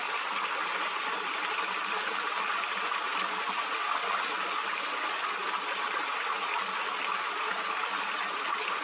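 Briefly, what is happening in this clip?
Rainforest insect chorus.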